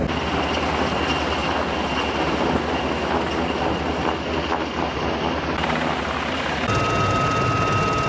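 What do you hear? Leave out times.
Small boat engines running at speed with water rushing and spraying, and wind buffeting the microphone.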